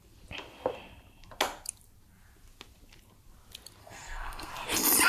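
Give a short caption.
Close-miked ASMR eating of fufu with egusi soup.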